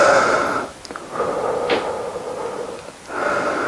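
A man breathing slowly and deeply through his mouth, about three faint breaths, catching his breath after exercise.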